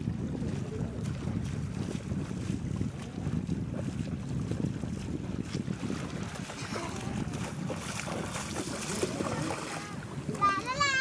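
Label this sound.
wind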